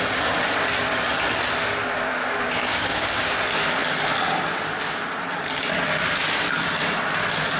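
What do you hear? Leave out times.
Many small plastic balls rolling and circling around clear plastic marble-run funnel bowls and dropping into the tubes, a continuous dense clatter of tiny clicks and taps.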